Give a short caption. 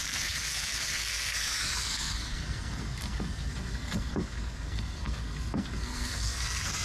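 Breaded porgy fillets sizzling in hot oil in a frying pan.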